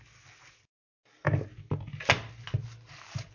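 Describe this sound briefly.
Raw minced meat being kneaded and beaten by gloved hands in a plastic bowl.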